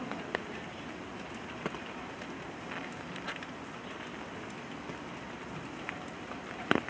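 Steady rain falling, an even hiss with scattered drops ticking, and a sharper tap near the end.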